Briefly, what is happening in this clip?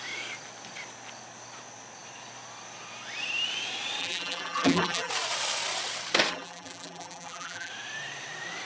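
Traxxas Slash 4x4 RC short-course truck running on asphalt, its electric motor whining up in pitch on three runs.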